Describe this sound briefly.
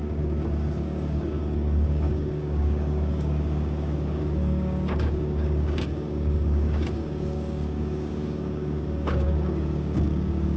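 Excavator's diesel engine running steadily under work, with a few sharp metallic knocks from the machine at work.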